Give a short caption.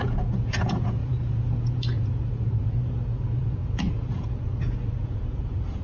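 Plastic push-pin retainer clips from an engine-bay cover clicking as they are handled: about six sharp, irregularly spaced clicks over a faint low hum.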